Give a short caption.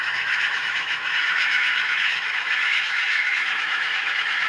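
Sound of a GE U25C diesel locomotive's engine running steadily, played by an HO-scale model's TCS WOWsound decoder through its small onboard speaker as the model hauls its train.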